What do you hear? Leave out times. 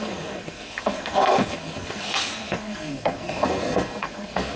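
Handling clatter of a roller blind being test-fitted into a wooden batten casing: scattered light clicks and knocks as the blind and wood strips are knocked and pressed together.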